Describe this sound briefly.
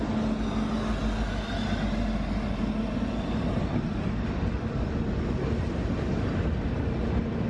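A CN freight train of covered hopper cars passing close by, its wheels rumbling steadily on the rails with clickety-clack.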